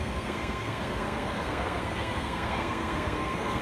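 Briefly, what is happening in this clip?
Electric commuter train running slowly alongside a station platform: a steady rumble of its running gear.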